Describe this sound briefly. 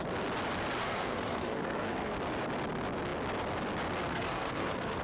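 Wind blowing hard across the microphone: a loud, steady rushing noise.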